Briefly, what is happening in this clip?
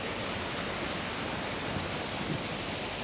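Shallow mountain stream, the Yamuna, rushing and splashing over boulders and stones as a steady, even hiss.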